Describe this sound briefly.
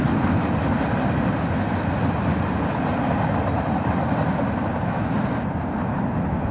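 Loaded freight train of coke cars rolling past, its wheels clicking over the rail joints.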